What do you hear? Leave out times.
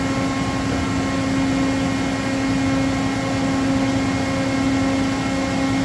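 Doosan DCM 2740 CNC bridge mill running under power: a steady machine hum with one strong low tone and several fainter higher tones.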